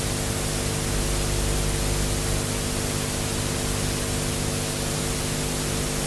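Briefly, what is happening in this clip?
Steady hiss with a low electrical hum and no programme sound: the noise floor of an old taped TV broadcast.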